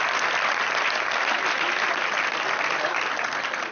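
A large audience applauding, the clapping slowly dying away.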